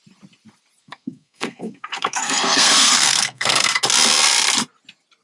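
Soft footstep knocks on wooden boards, then a cabin door being opened and passed through: two loud spells of scraping and rattling about two and three and a half seconds in.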